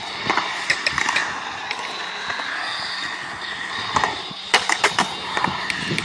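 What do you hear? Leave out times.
Skateboard rolling and carving around a concrete bowl: a steady rumble of wheels on concrete, broken by frequent sharp clacks and knocks from the board.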